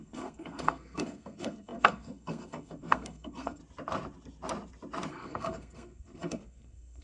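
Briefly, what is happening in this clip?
Torx screwdriver turning the key cylinder's retaining screw back into a steel car door.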